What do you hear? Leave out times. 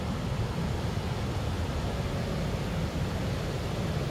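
Rocky mountain river rushing over boulders: a steady rushing noise with a deep rumble, growing slightly louder.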